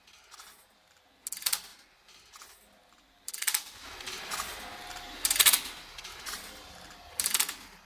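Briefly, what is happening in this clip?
Gear-and-lever machine mechanism running in a steady cycle.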